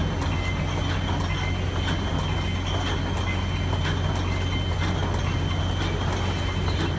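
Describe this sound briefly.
Mobile wine bottling line running: a steady machine hum with a constant high whine, and glass bottles clinking and knocking irregularly as they move through the sparger and the rotary filler.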